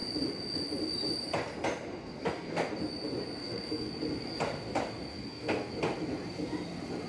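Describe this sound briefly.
KRL Commuter Line electric train running along the platform: a steady rail rumble with wheels clacking over rail joints, often in quick pairs.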